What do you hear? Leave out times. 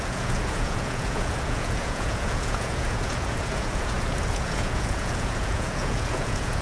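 Steady rain falling, an even wash of many fine drops.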